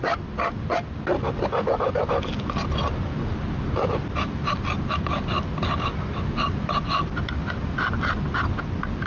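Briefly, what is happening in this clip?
Steady rush of a river running through a rocky gorge.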